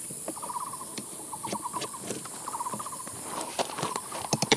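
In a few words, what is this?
animal call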